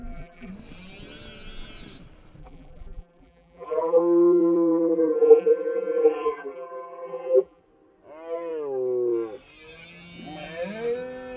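Red deer stags roaring in the rut. Overlapping calls at first, then one long, loud bellow lasting nearly four seconds, a shorter call falling in pitch after a brief break, and more calls near the end.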